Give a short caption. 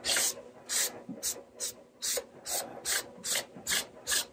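Paper shop towel rubbed back and forth over the wooden top of a guitar body, wiping on alcohol-based dye.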